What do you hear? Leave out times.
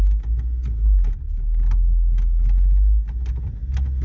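Low, gusting rumble of wind on the microphone, over irregular small clicks and scrapes as the large plastic finger nut holding a VW Polo's rear light cluster is unscrewed by hand.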